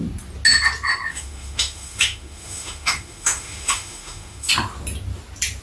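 Metal chopsticks and spoons clinking and tapping against ceramic bowls during a meal: scattered light clicks, about ten in all, the sharpest about half a second in with a brief ring.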